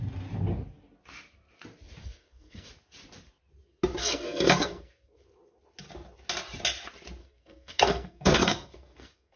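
Irregular household handling noises: knocks and clatter, with three separate noisy bursts of about a second each in the second half.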